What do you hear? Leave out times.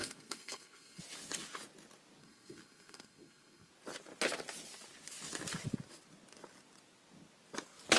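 Sheets of magazine paper rustling and crinkling in irregular bursts as a stack of pages is handled and leafed through.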